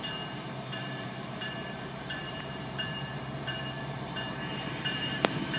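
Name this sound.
diesel locomotive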